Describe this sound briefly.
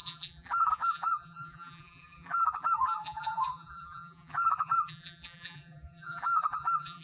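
Male zebra dove singing over and over.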